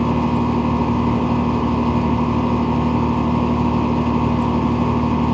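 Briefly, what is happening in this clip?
Steady mechanical hum with one constant low tone, a machine running without change.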